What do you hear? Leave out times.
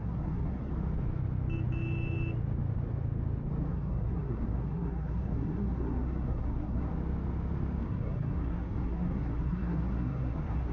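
Royal Enfield Hunter 350's single-cylinder engine running steadily at cruising speed, with wind and road noise.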